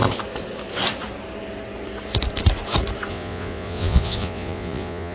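Phone being handled and repositioned close to its microphone: a series of scattered knocks, taps and rustles, the loudest a sharp knock about two and a half seconds in.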